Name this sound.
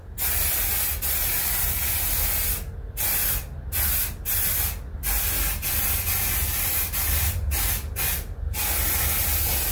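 spray paint can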